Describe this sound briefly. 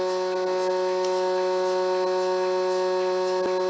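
Bucket milking machine's electric vacuum pump running with a steady hum while milking.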